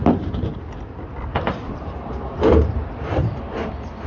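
Handling noises from a plastic recovery board being shifted across a car's metal roof while a bolt through it is lined up with the hole: a sharp click about a quarter second in, then light scrapes and small knocks.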